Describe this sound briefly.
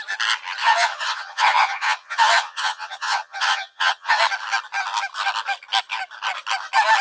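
A flock of flamingos honking, many goose-like calls overlapping in a constant chatter.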